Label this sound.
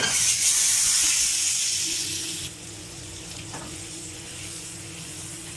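sizzling butter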